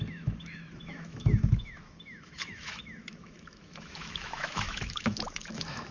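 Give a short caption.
Water splashing and sloshing around a kayak as a hooked fish is fought and netted beside it, with knocks against the hull.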